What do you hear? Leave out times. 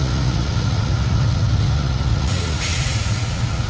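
A vehicle engine idling with a steady low hum.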